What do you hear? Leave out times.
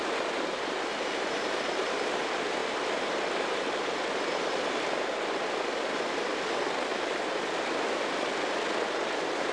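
Wright R-3350 eighteen-cylinder radial engines of a Lockheed Super Constellation running on the ground: a loud, steady, even rush of engine and propeller noise with no single beats standing out.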